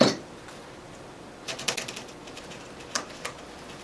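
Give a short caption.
Wired ribbon rustling and small clicks and taps as hands handle the ribbon loops and toothpicks.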